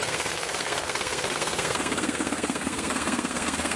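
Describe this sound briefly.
Sikorsky UH-60 Black Hawk helicopter hovering and flying close by with a sling load, its rotors and twin General Electric T700 turboshaft engines running steadily under load. The sound shifts abruptly in tone several times.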